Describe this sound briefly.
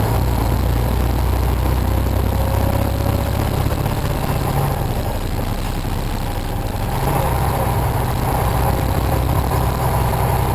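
Semi truck's engine running steadily at highway speed with road noise inside the cab, picked up by a built-in mic.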